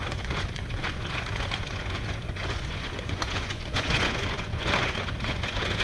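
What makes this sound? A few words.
packaging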